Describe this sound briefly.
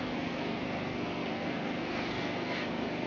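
A running engine hums steadily.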